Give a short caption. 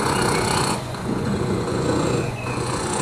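Domestic cat purring steadily.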